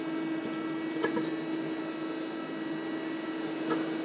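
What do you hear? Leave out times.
CNC milling machine humming steadily at rest.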